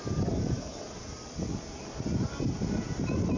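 Wind buffeting the camera microphone in uneven gusts, a low rumbling noise that swells and drops every second or so.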